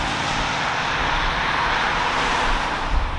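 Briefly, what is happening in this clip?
Airbus A380 jet engines heard across the airfield during landing and rollout on a wet runway: a continuous jet roar with a steady whine in it, swelling and easing several times, with low rumble strongest early on.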